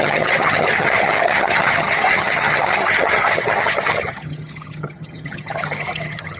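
Water splashing and churning as a hand scrubs a muddy toy car under water in a plastic basin. The splashing dies down about four seconds in, when the toy is lifted out of the water.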